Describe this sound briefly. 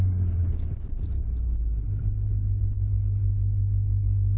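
Toyota AE86's 5-valve 4A-G inline-four engine heard from inside the cabin.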